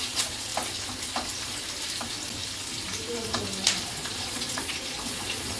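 Chopped onion sizzling in oil in a wok-style pan on a gas burner, frying until soft. A utensil stirring it clicks against the pan now and then, loudest about half a second in and again about three and a half seconds in.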